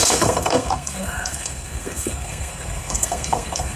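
Rooster flapping its wings and striking a standing mirror as it leaps at its own reflection: a loud burst of flapping and knocks in the first second, then a few lighter scuffs and taps about three seconds in.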